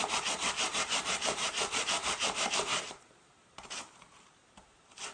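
Peeled raw potato rubbed back and forth on a plastic grater, a rasping stroke about seven times a second. The grating pauses after about three seconds and starts again near the end.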